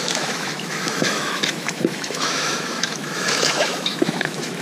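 Water splashing and a spinning reel being cranked as a hooked pickerel is reeled in, with two sharp knocks about one and two seconds in.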